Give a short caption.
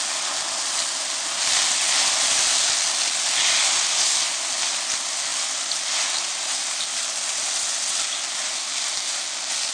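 Chestnut mushrooms sizzling in a stainless steel pan.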